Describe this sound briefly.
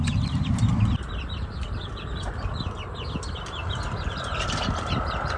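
Chickens clucking amid a steady train of rapid, high-pitched chirps, over a low rumbling background noise.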